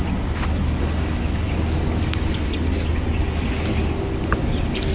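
Field ambience in a ginger plot: a steady low rumble on the microphone under a high, steady insect drone, with a few faint clicks as the ginger leaves brush past.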